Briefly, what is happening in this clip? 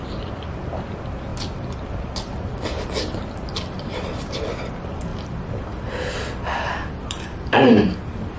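A person eating 2X spicy instant noodles: slurping strands and chewing, with many short wet smacks and a few longer sucking slurps.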